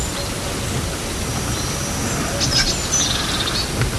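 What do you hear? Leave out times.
Small birds chirping on and off in short high calls over a steady low rumble.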